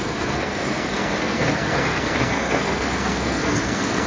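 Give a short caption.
JEP O-scale tinplate electric train running on metal track: a steady rattling rush of wheels on the rails.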